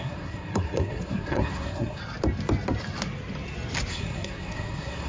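Heavy curved fish-cutting knife chopping through a barracuda onto a round wooden chopping block: about nine sharp strikes at uneven intervals, over a low steady background rumble.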